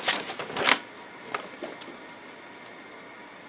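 A folded paper instruction sheet rustling and crinkling as it is handled and folded, loudest in a quick flurry during the first second, then a few faint crinkles.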